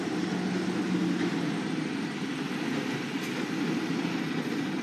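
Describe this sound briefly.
Garbage truck's engine running.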